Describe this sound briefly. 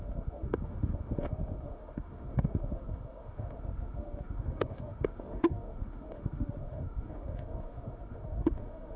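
Muffled underwater sound from a snorkeler's camera: a low wash of moving water with irregular sharp clicks and pops, and a faint steady high hum.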